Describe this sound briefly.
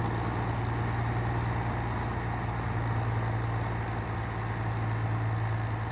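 Farmtrac Champion 42 tractor's three-cylinder diesel engine running steadily under load while it drives a 9-foot rotavator through the soil, slowly fading as it moves away.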